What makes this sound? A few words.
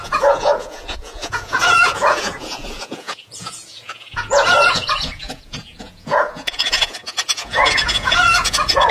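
chicken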